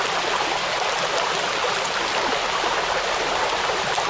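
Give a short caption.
Steady rushing of a flowing stream, an even wash of water with no rise and fall.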